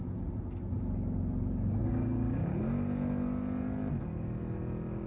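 Dodge Durango SRT's V8 engine pulling under acceleration: the revs climb about one and a half seconds in, hold higher for a second or so, then fall back a step and run steady before easing off near the end.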